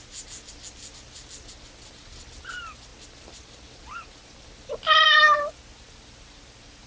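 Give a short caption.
Young kitten mewing: two faint short squeaks.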